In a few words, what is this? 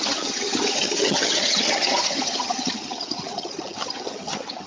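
stream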